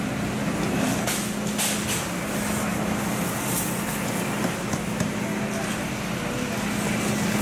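Steady hum and background noise of a grocery store, with a few soft rustles and clicks about one, one and a half and three and a half seconds in as a bread roll is dropped with metal tongs into a thin plastic bag.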